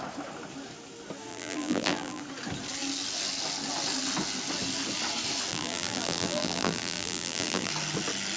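Sheep-shearing handpiece running on a Merino ewe being wigged and crutched, a steady hiss that starts about two and a half seconds in. It follows a couple of sharp knocks.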